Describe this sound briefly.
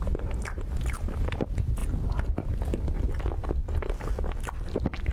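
Close-miked eating sounds of a person chewing a mouthful of strawberry and whipped-cream cake: wet chewing and lip smacking with many small, irregular clicks and crackles, over a steady low hum.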